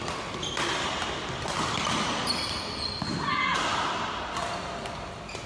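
Badminton rackets striking the shuttlecock in a doubles rally: several sharp cracks, about a second apart, echoing in a large hall. Short high squeaks between the hits, typical of court shoes on the floor.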